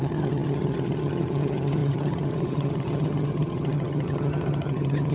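Motorcycle engine of a motorcycle-and-sidecar tricycle running steadily at an even speed while riding.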